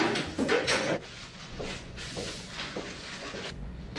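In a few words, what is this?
knocks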